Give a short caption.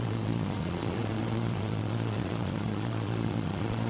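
Cessna T303 Crusader's twin turbocharged six-cylinder piston engines and propellers running steadily, heard inside the cockpit as a loud, even drone. A regular throb pulses through the hum.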